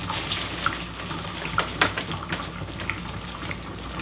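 Plastic packaging crinkling in short crackles as a nasal cannula is handled out of its bag, over the steady low hum of an oxygen concentrator running.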